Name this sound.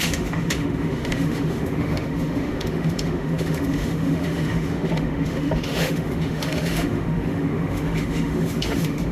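food handling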